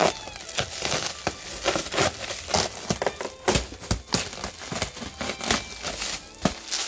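Plastic stretch wrap on a pallet being pulled and torn off by hand: a run of irregular crinkling, crackling rips of the film.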